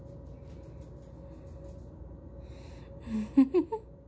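Steady low background hum with a faint thin tone and a few faint ticks. A little over three seconds in, a woman's voice briefly coos in a high, rising pitch.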